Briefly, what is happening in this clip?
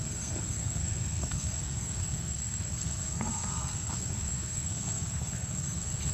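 Steady outdoor background: a constant low rumble under a thin, high, unbroken insect drone.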